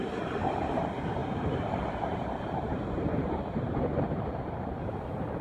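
Jet airliner engines running: a steady, dense rumbling noise with no clear pitch.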